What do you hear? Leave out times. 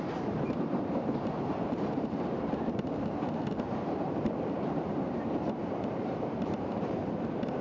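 Toyama Chiho Railway 17480 series (ex-Tokyu 8590) electric train running, heard from aboard: a steady rumble with wheels clicking over rail joints.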